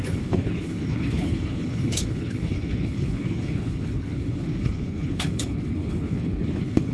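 Jet airliner cabin noise: a steady low rumble of engines and airflow heard from a window seat during descent, with a few faint clicks.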